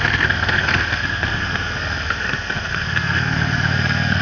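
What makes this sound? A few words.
motorcycle engine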